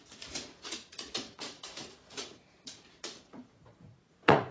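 Light clicks and knocks of crockery being handled, then a louder clack near the end as a plate is set down on a wooden table.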